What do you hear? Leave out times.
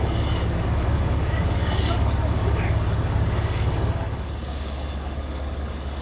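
Hunslet diesel shunting locomotive's engine running with a steady low rumble.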